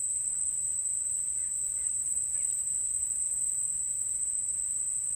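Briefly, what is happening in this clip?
A steady, high-pitched insect drone, unbroken throughout, with a few faint short chirps here and there.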